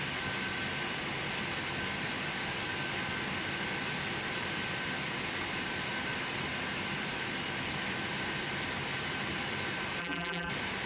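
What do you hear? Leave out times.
Steady cabin noise inside a Boeing 747-8 taxiing: its jet engines and the cabin air supply make an even hiss with a thin steady whine, unchanging in level.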